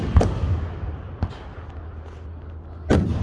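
Fireworks bursting: two loud booms at the start, a smaller pop about a second in, another loud boom about two and a half seconds in and a faint pop near the end, each trailing off in an echo, over a steady low hum.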